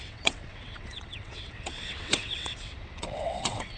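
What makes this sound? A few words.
pigeon flock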